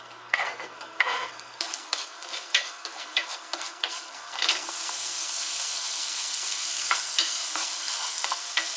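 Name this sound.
knife chopping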